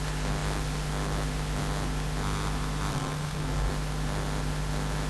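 A steady low hum with an even hiss under it, unchanging throughout.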